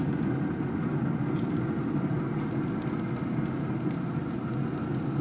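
A steady low rumbling noise without any clear pitch or rhythm, starting and stopping abruptly.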